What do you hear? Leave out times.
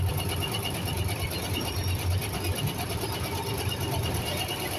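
Industrial sewing machine running steadily as it stitches knitted fabric, with the steady hum of other factory machines around it.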